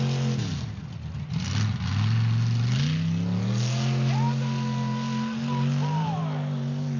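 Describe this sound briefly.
Mud drag truck's engine at full throttle launching and pulling hard through the mud.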